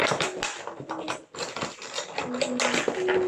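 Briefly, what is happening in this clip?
Clear plastic toy packaging crinkling and crackling in a dense, irregular run as it is pulled at and worked open by hand.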